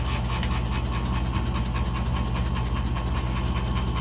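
Electric pump running with a steady hum and a fast, even pulsing, keeping the brake system pressurised while the brakes are bled; two light clicks in the first second.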